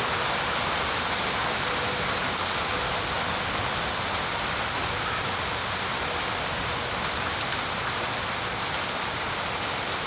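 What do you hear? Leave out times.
Steady rain falling through a thunderstorm, a continuous hiss with scattered sharp ticks of individual drops.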